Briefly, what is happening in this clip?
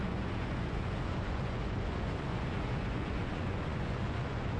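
Light aircraft's piston engine and propeller running at a steady drone in flight.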